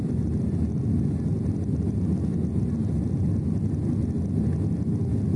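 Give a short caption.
Steady cabin noise inside a Boeing 767-400 on its descent to land: a low, even rumble of the engines and rushing air.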